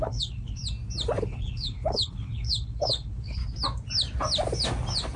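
Newly hatched Cochin bantam chicks peeping: rapid high, falling peeps, about three or four a second, with short low clucks from the broody hen brooding them.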